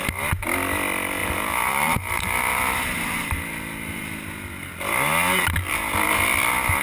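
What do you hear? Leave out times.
Motocross bike engine being ridden hard, its pitch rising and falling repeatedly as the throttle is opened and shut, with many sharp knocks and rattles as the bike hits the bumps and ruts of the dirt track.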